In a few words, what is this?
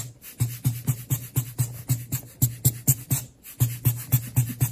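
air blower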